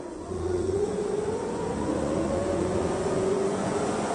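PAZ-32054 bus accelerating, heard from inside the passenger cabin: its ZMZ-5234 V8 engine, running on LPG, and drivetrain give a whine that rises in pitch. The whine drops back and climbs again about two seconds in, as the bus takes the next gear.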